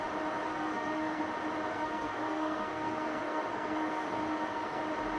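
An EF63 electric locomotive and a 189 series electric train standing coupled, their onboard electrical equipment giving a loud, steady whirring hum with several steady tones. It cuts off abruptly near the end.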